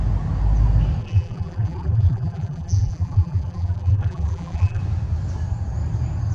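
Outdoor ambience: a steady low rumble with scattered short bird chirps over it.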